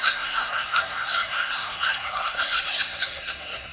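A chorus of frogs calling in many rapid, overlapping pulses, gradually fading.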